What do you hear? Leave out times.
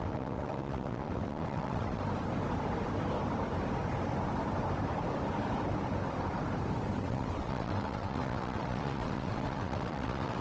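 Steady wash of distant road traffic, with no single event standing out.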